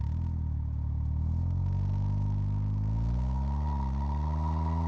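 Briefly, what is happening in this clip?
Exhaust note of a 2010 Ford Fusion's 2.5-litre four-cylinder through a custom exhaust, heard right at the tailpipes.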